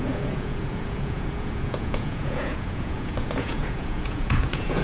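A few faint, scattered clicks of a computer keyboard and mouse over near silence, the loudest about four and a half seconds in.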